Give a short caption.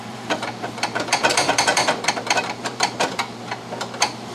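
Metal linkage rod of a Frigidaire ice bin's cubed/crushed ice door being worked back and forth by hand, rattling and clicking in its pivot brackets in quick runs.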